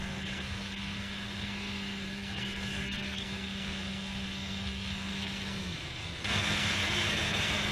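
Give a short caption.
Motorcycle riding at road speed: a steady engine hum under the rush of wind on the handlebar-mounted microphone.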